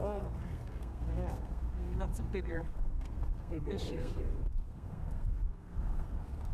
Fort Calgary, Ave SE, Calgary, AB, Canada - Public Art
This is my Village
Tomas Jonsson